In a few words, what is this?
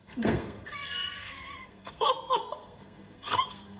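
cat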